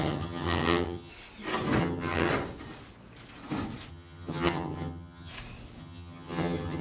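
A heavy metal sea strainer being worked loose and shifted by hand. Several short scraping and knocking bursts come and go, each under a second long.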